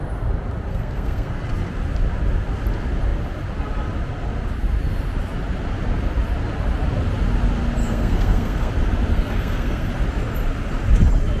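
Outdoor city ambience: a steady low rumble of road traffic with buses, swelling briefly near the end.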